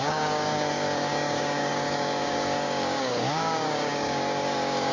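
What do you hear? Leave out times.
Stihl two-stroke chainsaw running at high revs as it cuts into a wooden log. The throttle is let off and opened again several times, so the engine speed drops and climbs back up.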